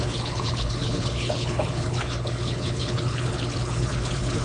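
Kitchen sink pull-down sprayer running steadily, its water hissing onto a soapy kitten and splashing into a stainless steel sink, with a steady low hum underneath.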